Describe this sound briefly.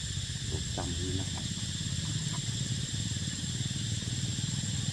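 Steady high-pitched drone of insects.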